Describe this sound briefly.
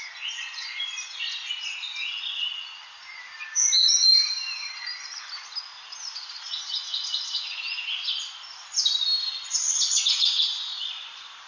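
Songbirds singing in phrases of high chirps, whistled glides and rapid trills.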